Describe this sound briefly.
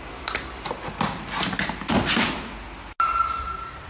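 Hard plastic power-tool carrying case being handled and moved about on cardboard: a few scattered knocks.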